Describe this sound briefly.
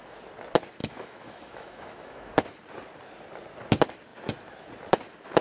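Lesli 'Böse Buben' firework battery (cake) firing shot after shot.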